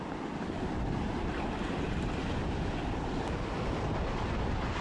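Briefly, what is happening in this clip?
Ocean surf washing over a rock shelf, with wind buffeting the microphone in a steady low rumble.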